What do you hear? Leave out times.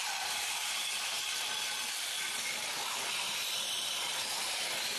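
Belt grinder's abrasive belt grinding a steel sword blank.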